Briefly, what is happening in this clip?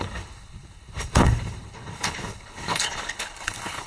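Two hard thunks.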